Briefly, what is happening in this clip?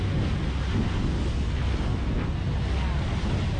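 Wind buffeting the microphone over the steady rush of water and spray from a fast-moving small boat cutting through choppy sea.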